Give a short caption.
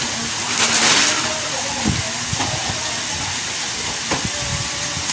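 Steady hiss with a few brief rustling scrapes.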